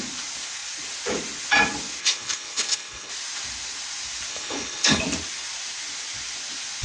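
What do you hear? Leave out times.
Chopped onions sizzling steadily in hot oil in a frying pan.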